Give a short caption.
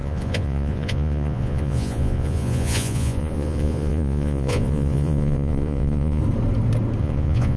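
Car engine and road noise heard from inside the cabin while driving: a steady low hum that grows louder as the car gathers speed.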